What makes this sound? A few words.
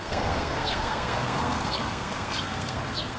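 bird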